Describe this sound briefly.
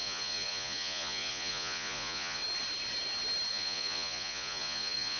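CNC router's spindle, a handheld wood router, running at full speed and cutting through 3/4-inch plywood. It gives a steady high-pitched whine over a hiss.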